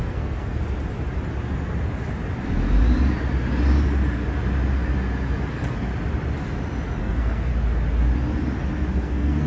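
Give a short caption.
City street traffic: a steady low engine rumble from passing vehicles, swelling as heavier vehicles go by a couple of times.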